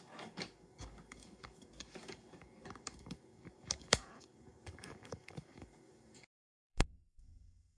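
Small clicks and taps of audio gear being handled while the sound is switched over to an iRig interface; the feed cuts out abruptly, then a loud pop with a low rumble that fades over a second or so.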